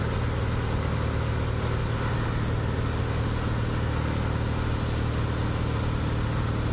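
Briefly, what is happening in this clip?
Steady drone of a Cessna 172's piston engine and propeller in level flight, heard inside the cabin.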